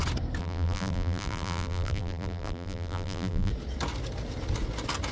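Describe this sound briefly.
Handling noise of a recording phone or camera being picked up and carried.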